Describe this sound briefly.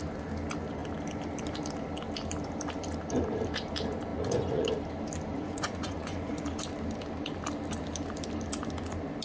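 Two young kittens eating soft weaning food from bowls: irregular wet smacking and chewing clicks over a steady low room hum.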